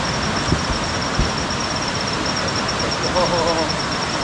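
A cricket chirping in a fast, even pulse over faint steady background noise, with two soft low thumps about a second in.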